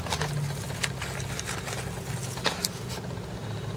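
A steady low mechanical hum, with a few small clicks and scrapes as a handheld Geiger counter is set down on gravel and settled into place.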